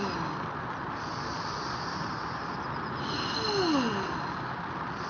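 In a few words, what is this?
woman's voice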